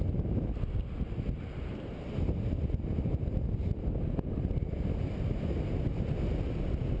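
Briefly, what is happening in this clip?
Wind rushing over the camera microphone of a paraglider in free flight: a loud, steady low rumble that gusts.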